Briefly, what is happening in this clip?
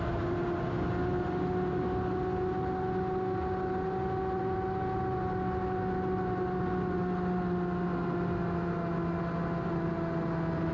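An electric FPV plane's motor and propeller spin up and whine steadily at full throttle through an INAV autolaunch, over a constant rush of air noise.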